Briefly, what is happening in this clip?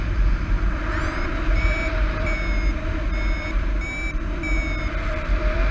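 Wind rushing over the camera microphone of a paraglider in flight. A flight variometer beeps over it.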